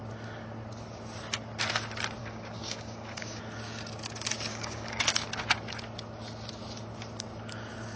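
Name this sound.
paper pages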